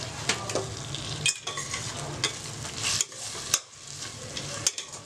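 A metal spoon stirring chopped tomatoes into sautéed onions in a stainless steel pot, scraping and clicking against the pot several times over a steady sizzle of hot oil.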